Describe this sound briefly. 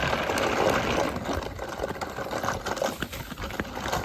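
A kid's drift trike's wheels skidding and rumbling across hard ground in a loud, rough rattle.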